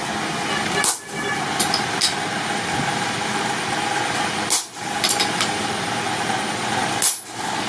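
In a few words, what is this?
hammer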